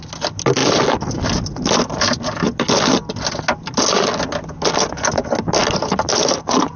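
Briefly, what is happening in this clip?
Toy guns clattering and scraping against one another and the cardboard box as they are rummaged through and picked up: irregular knocks and rattles.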